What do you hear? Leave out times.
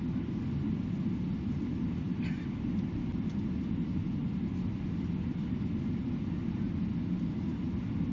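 Steady low rumble inside a jet airliner's cabin as it taxis, with the engines at low taxi power.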